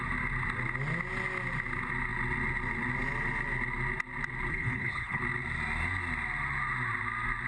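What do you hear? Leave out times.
Formula BMW single-seater's 1.2-litre four-cylinder engine heard from the cockpit, the car pulling away and revving up through the gears, its pitch rising and falling again and again.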